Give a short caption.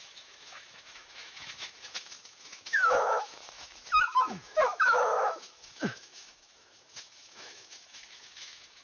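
Pack of hunting hounds baying and barking in scattered bursts, several voices overlapping at different pitches, as they give tongue on a chase. A steady high hiss runs underneath.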